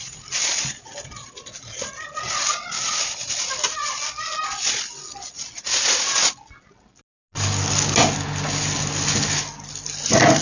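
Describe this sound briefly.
A knife cutting apart a raw whole chicken in a steel bowl: skin and flesh tearing, the crinkle of plastic food-handling gloves, and a couple of sharp knocks of the blade.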